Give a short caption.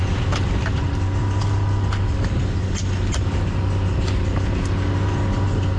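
A small fishing boat's motor running steadily at trolling speed as a low, even drone, with scattered short knocks throughout.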